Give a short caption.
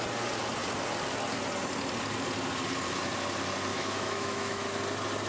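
Snowmobile engine running at a steady pitch while riding.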